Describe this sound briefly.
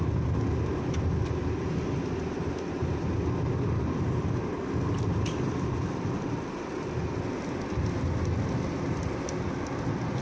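Car cabin noise while driving on a wet road: steady engine and tyre rumble, with a few faint ticks.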